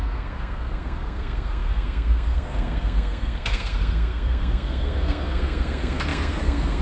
cologne, barbarossaplatz, verkehrsabfluss luxemburgerstrasse
strassen- und bahnverkehr am stärksten befahrenen platz von köln - aufnahme: morgens
soundmap nrw: